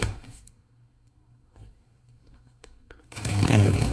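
Cardboard box being handled on a mat: a short rustle at the start, a few faint taps, then a louder scraping rustle of cardboard near the end.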